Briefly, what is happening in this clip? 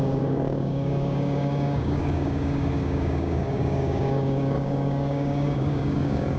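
Motorcycle engine running steadily at highway speed, heard from the rider's own bike, its pitch drifting slowly up and down.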